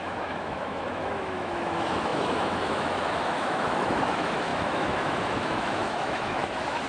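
Small waves washing up over the shallows of the shore, a steady rushing wash that grows louder about one and a half seconds in, with some wind on the microphone.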